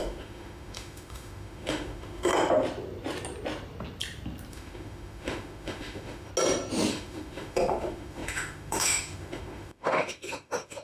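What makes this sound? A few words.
cutlery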